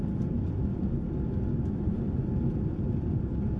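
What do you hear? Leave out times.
Cabin noise inside a Boeing 787-9 rolling down the runway on its takeoff run: a steady, loud deep rumble of engines and wheels on the runway.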